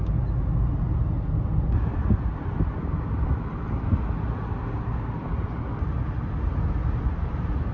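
Steady low rumble of road traffic and vehicle noise.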